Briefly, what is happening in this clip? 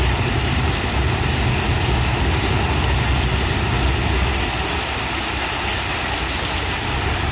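Tall ship's engine running with a steady low rumble while its propeller churns the water at the stern, reversing thrust as the ship works in to dock.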